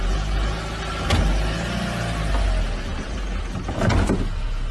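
Toyota pickup truck's engine running low and steady as it creeps forward against a stone wall, with a sharp knock about a second in and two louder cracks, about a quarter-second apart, near four seconds in as the front presses on the stones.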